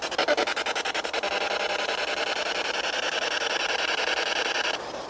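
P-SB7 spirit box sweeping through radio frequencies: a fast, even chopping of static with fragments of radio noise, which stops abruptly about five seconds in.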